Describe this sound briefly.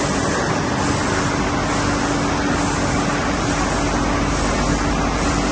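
Nilpeter FB 3300 servo-driven UV flexo label press running, its UV curing system switched on: a steady even rushing machine noise with one constant low hum.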